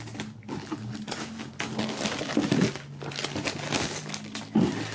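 Clear plastic shrink-wrap film being peeled off a cardboard box and crumpled in the hand: irregular crinkling and crackling.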